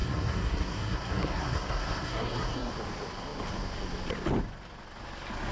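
Vehicle engine running with a low rumble, and a single sharp knock about four and a half seconds in.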